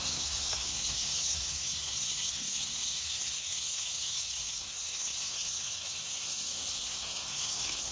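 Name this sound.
frying food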